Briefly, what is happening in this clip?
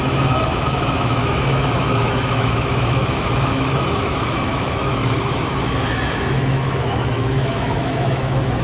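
Washington Metro railcars moving through an underground station: an electric motor whine that glides in pitch, with squealing wheels.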